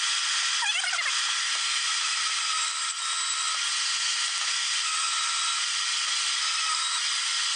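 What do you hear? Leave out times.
A portable bandsaw running and cutting through steel flat bar, a steady even sawing hiss.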